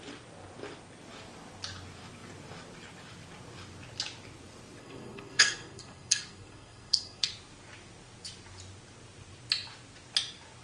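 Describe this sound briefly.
A person chewing and eating raw jicama fries.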